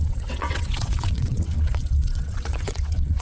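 Wet cement mortar being squeezed and kneaded by hand in a steel wheelbarrow: wet squelching with a few short scrapes and clicks.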